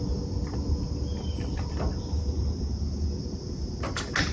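Steady high drone of insects, with a few sharp clicks near the end as parts are handled at the engine.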